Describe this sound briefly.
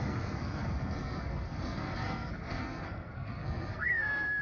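Heavy lorry and its loaded flatbed trailer rumbling and grinding as the trailer slides off the edge of the road into rocks, with wind buffeting the microphone.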